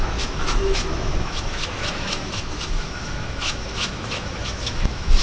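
Knife dicing a red onion held in the palm: quick, uneven runs of crisp cuts, several a second, with short pauses between runs.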